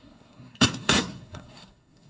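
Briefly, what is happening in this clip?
Threaded drain pipe being turned out of a brass boiler pressure relief valve by hand, its corroded threads scraping and clicking unevenly.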